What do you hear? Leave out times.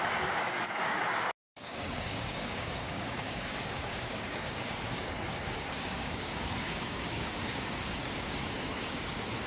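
Steady, dense hiss of a heavy hailstorm over a hail-covered street.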